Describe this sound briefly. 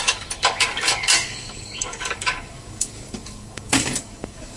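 Rapid, irregular mechanical clicking and rattling from the mini tiller's handlebar fitting being worked by hand.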